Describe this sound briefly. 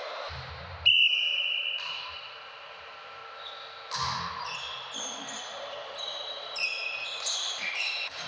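A volleyball rally in a gym.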